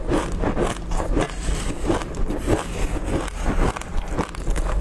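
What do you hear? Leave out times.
Loud, close-up chewing of a mouthful of dry black seeds: a dense, fast, irregular crunching and crackling that goes on without a break.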